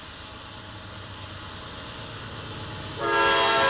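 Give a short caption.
Horn of an approaching CSX GE AC4400CW diesel locomotive.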